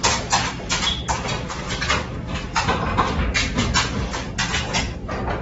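Irregular light clicks and taps of a dog's claws on a hard floor as it walks about, mixed with a person's footsteps, with one louder knock near the end.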